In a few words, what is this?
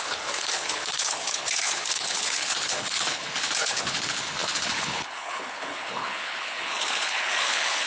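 airsoft gun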